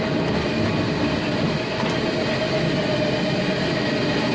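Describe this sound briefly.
A vehicle running steadily.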